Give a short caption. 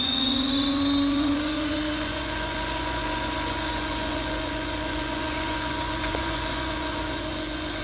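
Scale Gazelle RC helicopter built on a T-Rex 600 spooling up on the ground.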